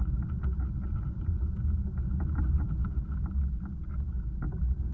EO Chanion Rethimnou, Crete, sea debris
contact microphone on a pile of sea debris